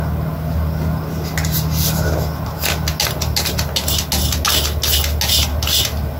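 Ear-irrigation spray bottle being squeezed in quick succession, a run of faint short squirts and clicks starting about two and a half seconds in and lasting some three seconds, as it flushes an ear canal packed with wax.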